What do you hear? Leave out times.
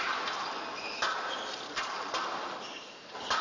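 Squash rally on a glass court.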